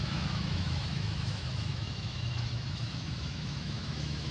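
Steady low rumble with an even hiss over it, unbroken throughout.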